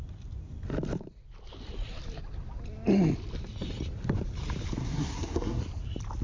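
Close handling noise of a baitcasting reel and line: many small clicks and rustles from about four seconds in, over a low rumbling noise. About three seconds in comes a short grunt whose pitch falls.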